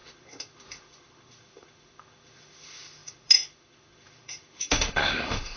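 A drink being sipped from a tall glass through a metal straw: small clicks, a sharp ringing clink of the straw or glass about three seconds in, then a louder clatter lasting about a second as the glass is put down.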